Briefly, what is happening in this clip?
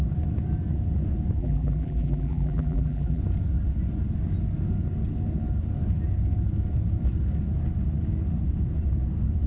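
Cabin noise inside a Boeing 777-300ER moving slowly on the ground: a steady low rumble from its GE90-115B engines and rolling gear.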